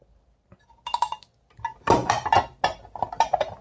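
Clinks and knocks of a floodlight's glass front cover in its metal frame being handled and set down over the housing: a quick run of sharp clinks starting about a second in, the loudest about two seconds in.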